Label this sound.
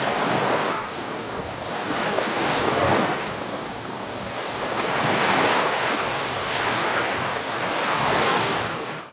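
ocean waves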